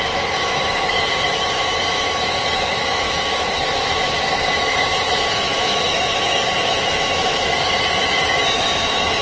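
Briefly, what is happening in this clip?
Handheld hair dryer running steadily, a rush of blown air with a constant thin whine from its motor.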